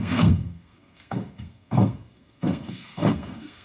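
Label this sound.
woodworking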